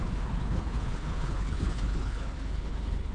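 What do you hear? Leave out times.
Road traffic going by.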